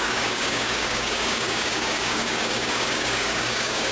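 Steady rush of running water from the koi pond's water feature, an even hiss with no breaks, over a low hum that pulses on and off.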